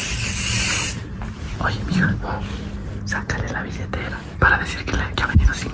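Aerosol can of coloured hair spray hissing steadily as it is sprayed onto hair, cutting off about a second in. A sharp thump sounds near the end.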